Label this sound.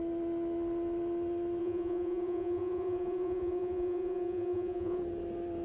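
motorcycle engine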